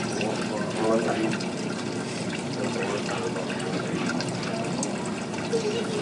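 Steady trickling and splashing of water in a running aquarium system, with faint voices underneath.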